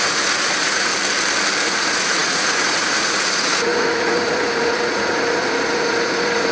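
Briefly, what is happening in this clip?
Vitamix high-speed blender grinding whole rose hips with water, breaking the hard seeds down into a puree.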